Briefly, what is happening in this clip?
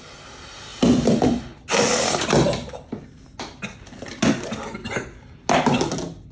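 Blown-up rubber balloons let go.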